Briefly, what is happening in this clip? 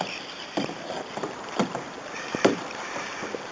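Kayak paddle blades dipping and splashing in calm water, stroke after stroke at uneven intervals, over a steady hiss.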